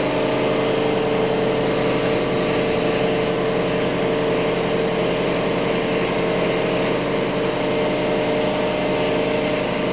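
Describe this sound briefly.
Gravity-feed paint spray gun hissing as base coat is sprayed, the air coming and going in repeated short bursts with each pass.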